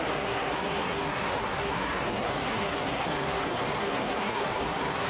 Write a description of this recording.
at the seaside, Waves, High tide time, Zoom H2n MS+XY